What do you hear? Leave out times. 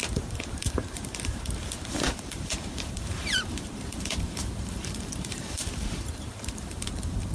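Wood being chopped: irregular sharp strikes.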